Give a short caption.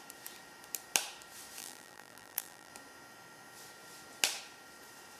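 BioLite CampStove burning split wood, the fire crackling with irregular sharp pops and snaps, over the steady high whir of the stove's built-in fan.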